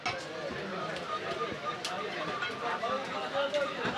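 Background chatter of several voices in a busy meat market, with one sharp knock about a quarter second in and lighter clicks and knocks scattered through.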